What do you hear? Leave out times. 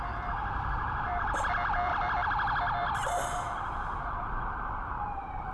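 Police car sirens wailing steadily, with a low rumble underneath.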